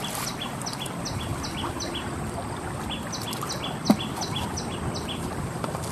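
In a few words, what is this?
water splashing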